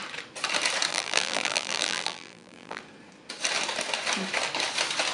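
Paper takeout bag rustling and crinkling as a hand rummages inside it, in two bouts of about two seconds each with a short pause between.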